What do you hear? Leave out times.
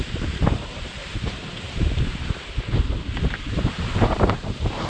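Wind buffeting an action camera's microphone in uneven gusts, over the steady hiss and scrape of skis sliding and turning on packed snow.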